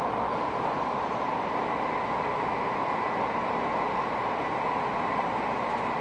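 Steady running noise heard inside the cabin of an N700 series 8000 Shinkansen train travelling at speed: an even rushing noise with a faint steady high tone running through it.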